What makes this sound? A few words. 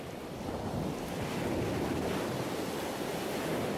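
wind and waves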